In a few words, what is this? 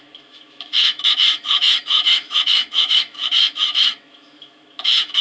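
file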